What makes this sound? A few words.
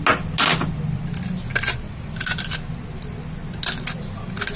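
faucet parts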